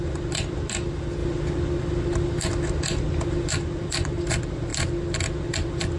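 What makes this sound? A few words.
carving tool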